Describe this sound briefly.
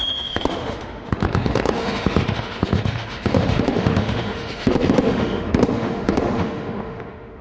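Brothers Fire One combination Roman candle barrage firing.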